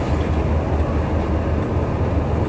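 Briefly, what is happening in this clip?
Steady low rumble of heavy diesel engines from trucks and a tracked loader working at the roadside.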